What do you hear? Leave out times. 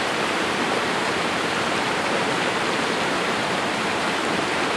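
Swift, rain-swollen mountain stream rushing and splashing over granite boulders in a steady, even roar of white water.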